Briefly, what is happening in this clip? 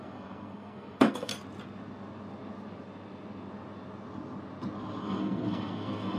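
Metal lathe running with a grooving tool cutting into a case-hardened steel pin.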